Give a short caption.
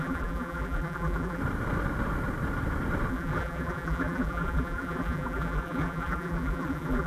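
Suzuki XF650 Freewind's single-cylinder four-stroke engine running steadily under way at about 40 to 50 km/h, with road and wind rumble, picked up by a chest-mounted action camera's built-in microphone. The sound grows slightly louder as the bike gathers speed.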